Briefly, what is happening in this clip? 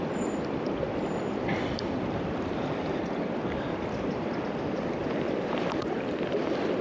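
River Dee running steadily past.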